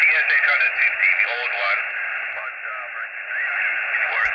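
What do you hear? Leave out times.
Single-sideband voice of a distant amateur station on the 20-metre band, coming through the Xiegu X6100 transceiver's small speaker. The speech is thin and tinny over band hiss.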